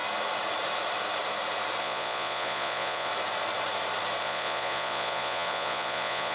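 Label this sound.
valve grinder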